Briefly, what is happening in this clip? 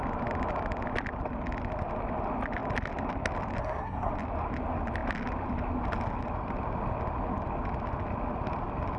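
Steady wind rush and road noise at a handlebar-mounted action camera on a fast bicycle descent, with frequent irregular clicks and rattles from the bike and camera mount over the road surface.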